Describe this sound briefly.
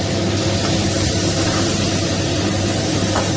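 Shrimp and vegetables sizzling in a hot nonstick wok, stirred with a spatula. There are a few sharp taps against the pan.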